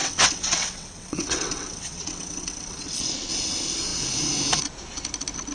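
Handling noise: scattered light clicks and rustles, with a steady hiss lasting about two seconds in the middle.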